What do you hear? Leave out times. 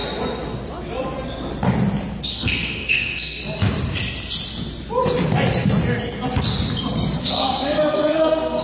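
Basketball game in a gym: the ball bouncing on the court amid the chatter of players and spectators, with bursts of high sneaker squeaks.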